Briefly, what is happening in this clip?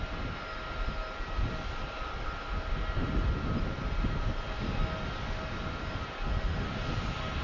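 Airbus A350-900's Rolls-Royce Trent XWB jet engines at taxi idle: a steady whine of several held tones over an uneven low rumble that grows louder.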